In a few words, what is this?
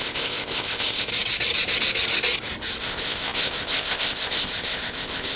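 sandpaper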